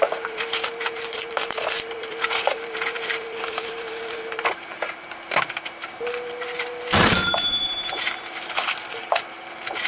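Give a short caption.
Groceries being unpacked onto a kitchen counter: plastic bags and food packs rustling and being set down with light knocks.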